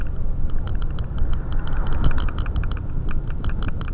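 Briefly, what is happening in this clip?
Wind rumble on a handlebar-mounted camera on a moving scooter, with a rapid, steady ticking rattle over it.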